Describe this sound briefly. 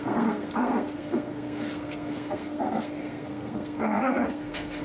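Dogs at play, a Boerboel and a Chihuahua puppy, with about five short dog vocalisations in quick bursts.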